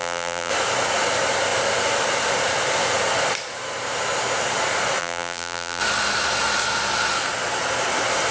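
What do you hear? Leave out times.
Steady, loud hiss of noise.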